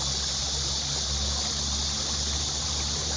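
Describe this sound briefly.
Steady, unbroken rushing of water falling over a small waterfall close by, a hissing wash of noise.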